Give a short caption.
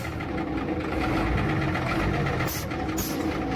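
Diesel engine of a 2003 Ashok Leyland bus running steadily just after a cold start following about ten years parked.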